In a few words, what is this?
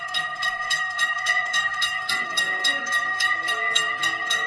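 crossing bell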